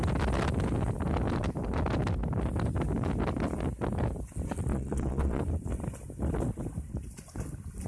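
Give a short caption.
Wind buffeting the microphone in uneven gusts, with water splashing as a person wades and swims across a shallow bayou.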